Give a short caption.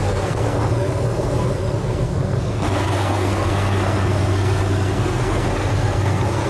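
MD-520MG light helicopter running close by, the steady whine of its turbine engine and the noise of its rotor as it lifts off and flies overhead.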